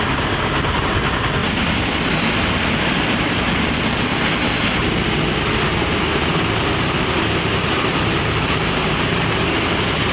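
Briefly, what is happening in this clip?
Steady drone of the B-17's four Wright R-1820 Cyclone nine-cylinder radial engines and propellers in cruise, mixed with rushing airflow, heard inside the bomber's fuselage.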